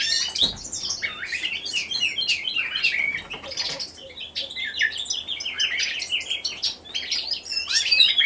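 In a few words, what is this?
songbird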